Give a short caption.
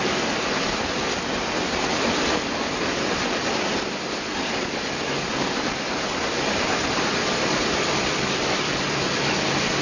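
Heritage passenger train running at speed, heard from aboard a carriage: a loud, steady rolling noise of wheels on rail.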